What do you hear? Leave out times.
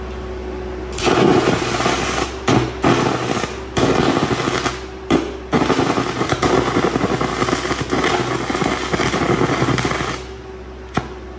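High-amperage welding arc at 800 amps, struck with a 3/4-inch hot-rolled solid round bar used as the electrode: a loud, harsh crackling and sputtering that is a little violent. It cuts out and restarts a few times, and the engine-driven welder hums steadily underneath.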